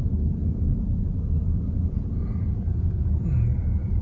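Steady low road and tyre rumble inside the cabin of a 2023 VW ID.4 electric SUV driving slowly, with no engine note.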